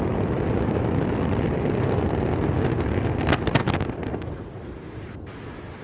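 Low rumble of the Antares rocket in flight, broken about three and a half seconds in by a sharp crackling blast as the failing rocket explodes; the rumble then dies away quickly.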